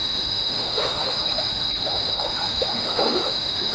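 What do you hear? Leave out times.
A night-time insect chorus: a steady high-pitched trilling with a fast, even pulse. Soft, scattered knocks and rustles come through underneath now and then.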